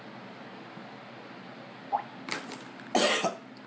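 A man coughing and spluttering with a throat burnt by a shot of straight Tabasco sauce: a couple of short coughs about two seconds in, then one loud cough a second later.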